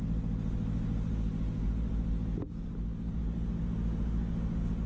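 Nissan 4WD's engine running steadily with low tyre and road rumble, heard from inside the cabin while driving on beach sand. A brief sharp click about two and a half seconds in.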